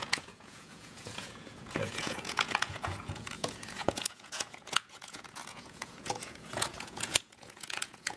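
Clear plastic blister packaging crinkling and crackling as hands pull it apart and work small plastic trash-can containers out of the tray, with many sharp clicks throughout.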